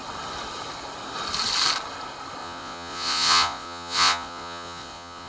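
Water swishing and splashing against a camera held just above the sea beside a boat's hull: a steady wash of water noise with three louder splashes, about one and a half, three and four seconds in.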